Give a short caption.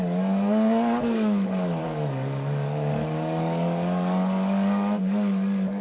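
Citroën AX rally car's four-cylinder engine at full stage pace, heard from inside the cabin.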